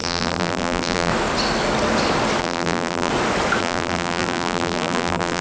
Under the bridge, The sound of water, Traffic Sound
Sony PCM D50+ Soundman OKM II